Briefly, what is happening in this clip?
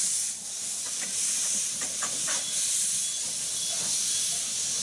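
Blanc-Misseron 020+020 Mallet steam locomotive hissing steam from its open cylinder drain cocks as it moves off slowly.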